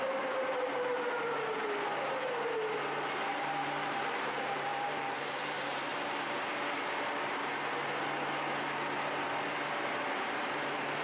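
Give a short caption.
Madrid Metro Serie 8000 electric train braking into a station.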